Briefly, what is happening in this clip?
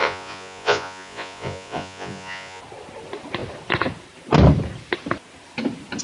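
Scattered knocks, clicks and thunks from getting into a Mercedes-Benz Antos truck cab.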